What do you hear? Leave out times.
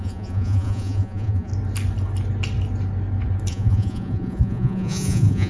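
A person chewing and biting a mouthful of green papaya salad and raw greens, with scattered short crunches, over a steady low hum.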